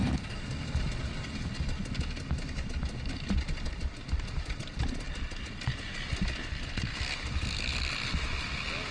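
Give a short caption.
Single-cylinder two-stroke engine of a 2014 KTM 250 XC-W dirt bike, ridden hard over a trail: the pitch rises and falls over and over as the throttle is opened and shut.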